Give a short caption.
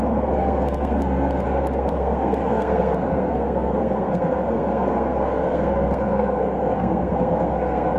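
Tram running at speed, heard from inside the passenger compartment: a steady loud rumble of wheels on the rails over a low motor hum.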